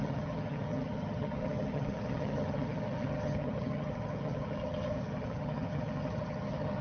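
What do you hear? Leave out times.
Tractor engine running steadily while it pulls a root-pruning knife through the orchard soil.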